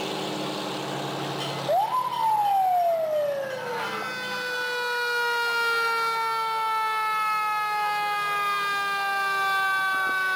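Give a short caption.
A fire truck's engine runs as it passes.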